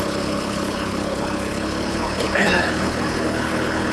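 A 150cc GY6 Chinese scooter's single-cylinder four-stroke engine running steadily as it is ridden.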